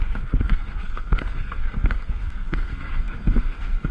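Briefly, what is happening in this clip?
Rumble and irregular knocks from a GoPro strapped to the chest of a running wolf: wind buffeting the camera and the jolts of the animal's strides.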